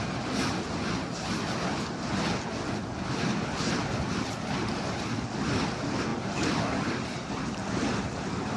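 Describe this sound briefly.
Steady wind noise buffeting the microphone, with the rush of sea surf behind it.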